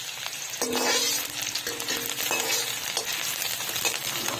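Chopped onions sizzling and crackling in hot oil in a kadhai as they fry toward browning, with the clicks and scrapes of a metal slotted spatula stirring them against the pan.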